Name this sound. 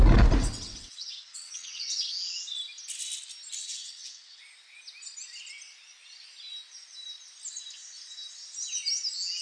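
surf and birds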